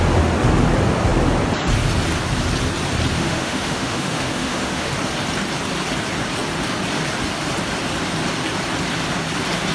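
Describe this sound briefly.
Flash floodwater rushing.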